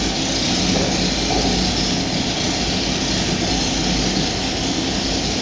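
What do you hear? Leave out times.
Steady background noise: a low hum with a constant hiss, unchanging throughout.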